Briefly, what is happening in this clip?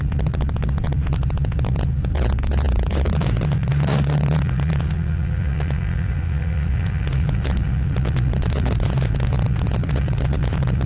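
Light airplane's piston engine and propeller running steadily with a loud drone.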